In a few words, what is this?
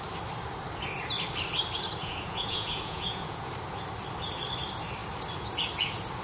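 insects and birds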